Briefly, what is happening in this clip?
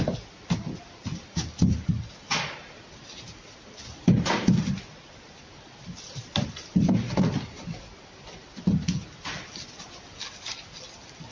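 Irregular thumps and scuffling as a red fox scrambles and pounces about a straw-covered floor, playing with a tennis ball.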